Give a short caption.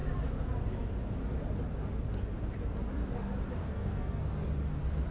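Busy city street ambience: indistinct chatter of passers-by over a steady low traffic rumble.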